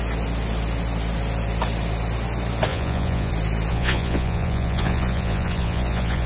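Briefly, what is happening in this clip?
Excavator's diesel engine running steadily, heard from inside the cab.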